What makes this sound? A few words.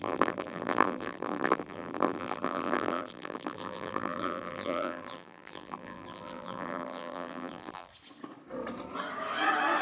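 toy car wheels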